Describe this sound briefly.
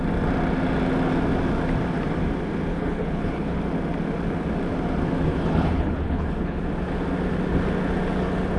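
Small scooter engine running steadily while riding along a road, with wind and road noise rushing over the microphone.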